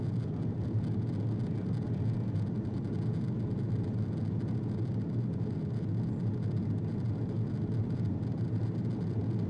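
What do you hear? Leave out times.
Airbus A330-200 cabin noise during the climb after takeoff: a loud, even roar of the jet engines and rushing air, with a deep steady hum underneath and no change in pitch.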